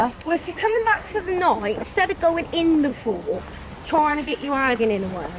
Efford Walk One: On Military Road talking about collecting food as kids - On Military Road talking about collecting food as kids